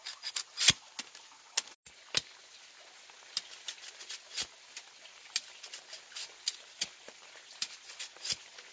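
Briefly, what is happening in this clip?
Machete knife chopping and splitting green bamboo into thin strips.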